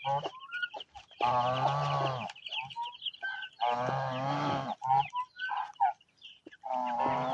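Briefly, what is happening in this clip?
Village chickens and white domestic geese calling: chickens clucking.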